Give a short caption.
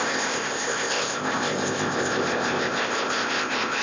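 Large bandsaw running and cutting steadily through a 6-inch-thick piece of hardwood. The freshly sharpened blade chews through the wood fairly quickly.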